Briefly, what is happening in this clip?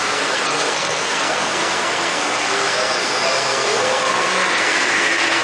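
Steady rushing hiss of a public aquarium hall, from water circulation and air handling, with faint snatches of distant voices.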